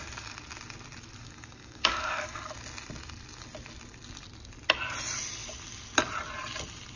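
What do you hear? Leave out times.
Metal tongs clacking against a hot roasting pan as baked chicken wings are turned over, with the pan juices sizzling underneath.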